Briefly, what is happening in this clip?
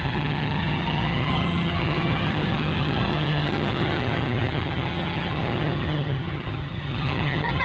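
Motorcycle engine of a tricycle (motorcycle with sidecar) running on the move.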